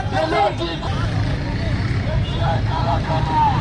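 Marching protest crowd: scattered men's voices calling out over crowd babble, with a steady low rumble underneath.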